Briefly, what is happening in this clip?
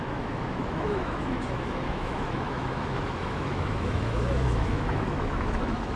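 City street ambience: cars driving past close by.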